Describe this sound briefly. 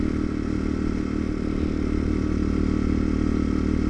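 TaoTao TBR7 motorcycle engine running steadily while the bike cruises along at an even speed.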